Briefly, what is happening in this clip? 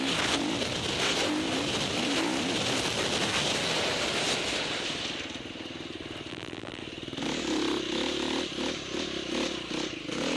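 Motocross dirt bike engine heard from the bike being ridden, revving up and falling back over and over as the rider works the throttle through jumps and turns, with a steady rushing noise underneath.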